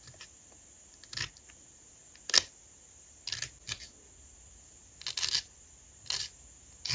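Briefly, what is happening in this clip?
A nail file scraping in short, separate strokes against the edge of a gel nail sticker, filed straight down at the fingertip to take off the overhanging excess. The strokes come at irregular intervals, sometimes two close together, with pauses between.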